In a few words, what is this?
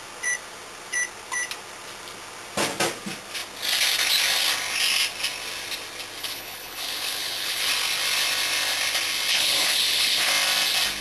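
microwave oven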